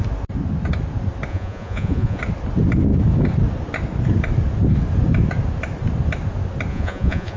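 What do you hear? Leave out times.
Diesel locomotive running at low power, with low rumbling swells that come and go, under a steady, regular ticking.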